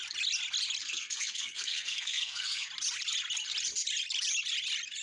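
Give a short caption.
A flock of budgerigars chattering: a dense, continuous mix of high warbles, chirps and squawks.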